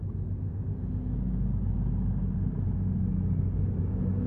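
CrossCountry Voyager diesel multiple unit moving past along the platform, its underfloor diesel engines running with a steady low drone that grows gradually louder.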